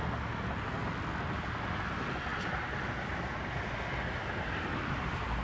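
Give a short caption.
Wind buffeting the microphone on an open shoreline: a steady low rumble of noise.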